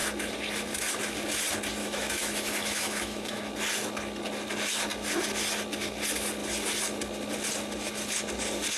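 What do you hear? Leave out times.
Yu-Gi-Oh trading cards being flipped through by hand, card after card.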